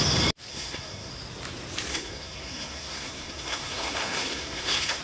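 Forest insects chirring in a steady high trill, with a few faint rustles and snaps of steps through undergrowth. The sound drops abruptly about half a second in.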